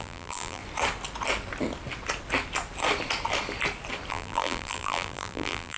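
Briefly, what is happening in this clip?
Close-up eating sounds: crisp, irregular crunching and chewing as raw carrot and other salad vegetables are bitten and chewed, mixed with softer chewing of rice and curry.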